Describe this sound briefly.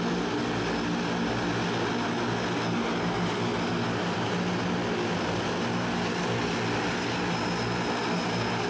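A de Havilland Canada DHC-6 Twin Otter's two Pratt & Whitney Canada PT6A turboprops running as it taxis past: a steady propeller drone with a faint high turbine whine above it.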